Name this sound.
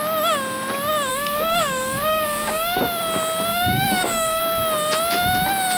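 stones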